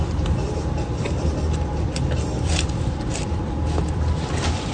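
Wind rumbling on a phone's microphone, with a scatter of brief rustles and clicks from handling the phone and brushing the plant's leaves.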